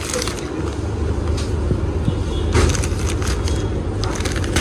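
Plastic bread-loaf packaging crinkling in short bursts as loaves are picked up and turned over, over a steady low background hum.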